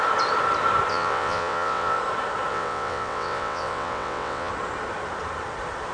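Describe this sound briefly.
Container freight train running away along the track.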